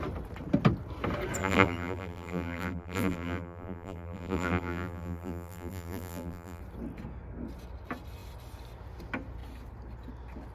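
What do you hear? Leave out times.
Metal clanks and knocks of hands and tools working on a car's steel tailgate.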